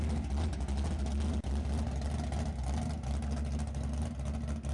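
Loud, deep rumble of a drag-prepped 1960s sedan's V8 engine, running in rapid uneven pulses as the car rolls slowly past and away.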